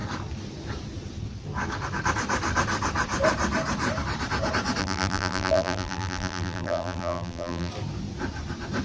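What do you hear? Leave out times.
Pencil shading on paper: a continuous run of rapid scratchy back-and-forth strokes.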